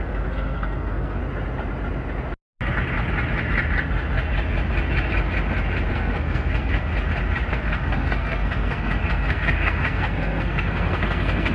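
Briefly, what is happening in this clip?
ICF coach running at speed behind a WDM3A diesel locomotive: a steady rush and rumble of wheels on the track, with the locomotive's engine working ahead.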